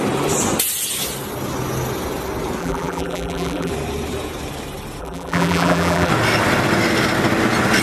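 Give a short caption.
Heavy military vehicle engines running, with a loud, steady mechanical noise that changes abruptly several times as one clip follows another.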